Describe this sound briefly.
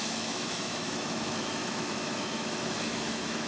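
Boeing 757-200's twin jet engines at taxi power as the airliner rolls slowly past close by, a steady rushing hiss with a high whine.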